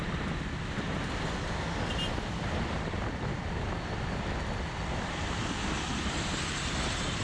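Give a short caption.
Wind rushing over the microphone and road noise from a Bristol 250 Classic motorcycle cruising at steady speed in traffic, its engine running underneath as a steady low rumble.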